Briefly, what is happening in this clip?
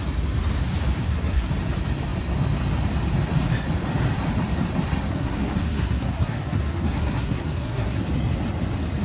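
Freight train's covered hoppers and loaded lumber flatcars rolling past at close range: a steady, heavy rumble and clatter of steel wheels on the rails.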